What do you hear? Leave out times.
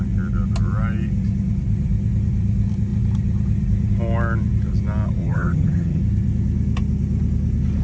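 A 1972 Dodge Charger's rebuilt 318 V8 idling steadily, heard from inside the car's cabin.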